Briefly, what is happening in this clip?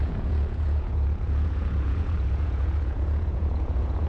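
Single-engine light aircraft's piston engine and propeller idling on the ground: a loud, steady low drone.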